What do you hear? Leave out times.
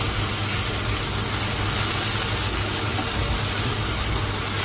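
Eggplant and smoked fish frying in sunflower oil in a pan.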